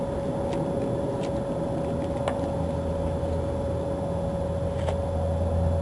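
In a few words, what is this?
mechanical hum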